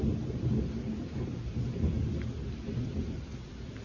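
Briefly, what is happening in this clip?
Steady rain with thunder.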